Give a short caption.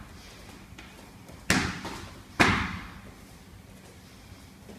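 Blows landing during technique sparring.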